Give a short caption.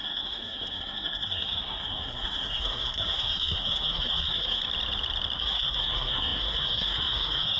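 A chorus of many frogs calling from the marsh: short high rising trills overlapping without a break.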